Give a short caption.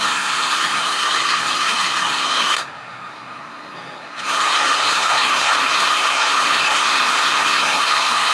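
LEGO WeDo 2.0 motor whirring steadily as it spins the model helicopter's rotor.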